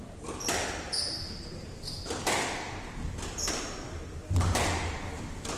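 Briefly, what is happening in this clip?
Squash rally.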